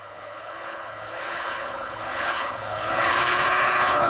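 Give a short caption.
Home-built tracked snow buggy's engine approaching and passing close by.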